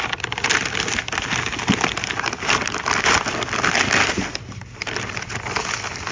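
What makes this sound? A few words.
paper packaging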